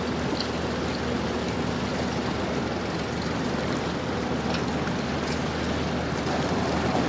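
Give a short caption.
Boat-ramp ambience: a steady low engine hum, as of boats idling, under an even wash of water and outdoor noise.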